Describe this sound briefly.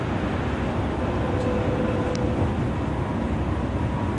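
Steady drone of an express coach cruising at highway speed, heard inside the passenger cabin: engine and tyre-on-road noise.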